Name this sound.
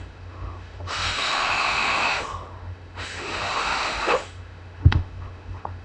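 blowing into ball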